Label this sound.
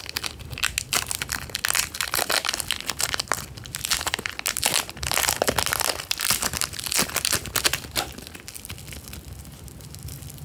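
plastic wrapper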